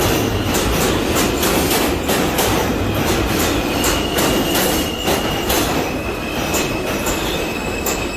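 New York City subway train running into the station and slowing: a heavy rumble with the rhythmic clack of wheels over rail joints that spaces out as it slows. A thin high wheel squeal comes in about halfway through.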